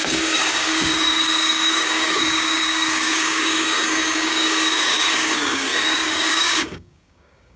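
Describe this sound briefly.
Cordless drill spinning up and drilling through the plastic wall of a 5-gallon bucket.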